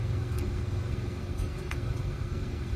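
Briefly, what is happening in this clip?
Steady low hum.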